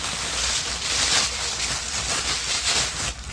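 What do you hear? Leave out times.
Plastic wrapping crinkling and rustling as it is pulled off an air fryer's crisper plate, a dense run of small crackles.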